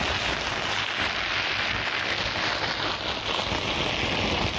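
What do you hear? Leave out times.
Clear plastic wrapping crumpled and crinkled in the hands: a dense, continuous crackling made of many tiny snaps.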